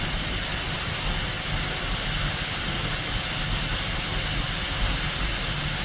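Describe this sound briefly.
A home-built 3D printer printing: its radial blower fan gives a steady hum, and faint, high-pitched whines rise and fall over and over as the stepper motors move the print head.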